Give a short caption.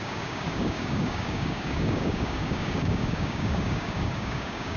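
Steady rushing of a large whitewater river rapid, the breaking water of a standing wave.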